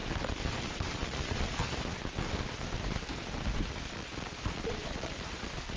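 Steady wind rushing over the microphone, with a few sharp knocks of a basketball bouncing on paving tiles, the loudest about a second in.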